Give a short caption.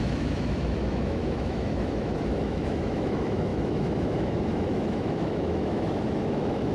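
Class 56 diesel locomotive 56312 running past at speed.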